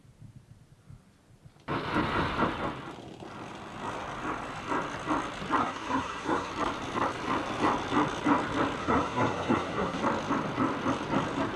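Steam locomotive sound for a small crane tank engine: a sudden hiss of steam about one and a half seconds in, then steady rhythmic chuffing at about three beats a second as the engine works.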